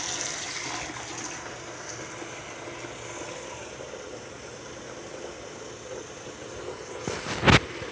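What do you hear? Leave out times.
Bathroom sink tap running, a steady stream of water splashing into the basin and down the drain.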